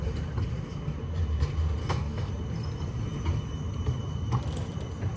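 A low-floor articulated electric tram passing close by, with a steady low rumble, irregular sharp clicks from the wheels on the track, and a faint steady high tone.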